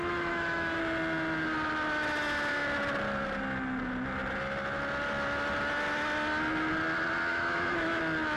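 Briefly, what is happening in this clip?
Racing superbike's engine heard from on board the bike, over wind rush.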